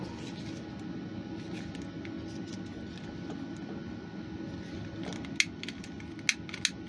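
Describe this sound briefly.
Small clicks and taps from handling a small loudspeaker and its wires.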